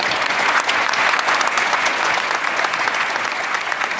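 Audience clapping steadily: applause for a team receiving its award.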